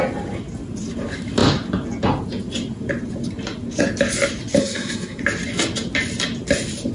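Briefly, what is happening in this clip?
Scattered light clicks and knocks from a food processor's clear plastic work bowl and shredding disc being lifted off and emptied of shredded carrot into a steel mixing bowl, with hand-scraping.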